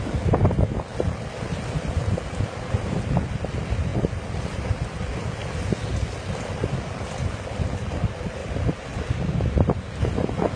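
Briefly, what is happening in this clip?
Strong wind buffeting the microphone in uneven gusts, a loud low rumble, over a faint steady hum.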